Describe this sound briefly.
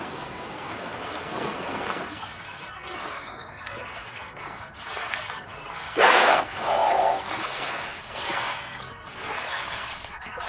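Sea water sloshing and lapping around a humpback whale's head held upright out of the water.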